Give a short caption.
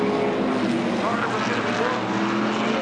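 A pack of SK Modified race cars running together at speed, many small-block V8 engines overlapping and rising and falling in pitch as the field passes through the turn.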